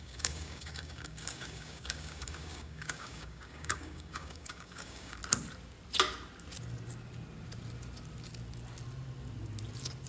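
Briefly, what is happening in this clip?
Slime being squeezed and stretched by hand: irregular sticky clicks, pops and squelches, with a few sharper snaps, over a low steady hum.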